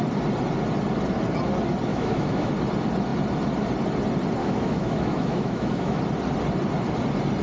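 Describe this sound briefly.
Helicopter in flight: the steady drone of its engine and rotor, with a thin high-pitched whine held on top.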